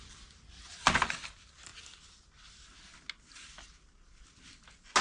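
Plastic toy gun being handled and turned over: a loud knock about a second in, a few faint clicks, then a cluster of knocks near the end.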